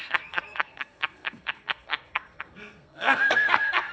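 A man laughing hard in rapid, even ha-ha-ha pulses, about five a second, breaking into a longer, higher laughing cry about three seconds in.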